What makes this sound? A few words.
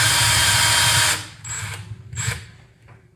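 power tool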